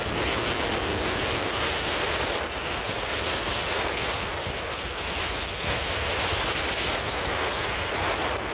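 Wind blowing across the microphone: a loud, steady rushing noise with a heavy low rumble.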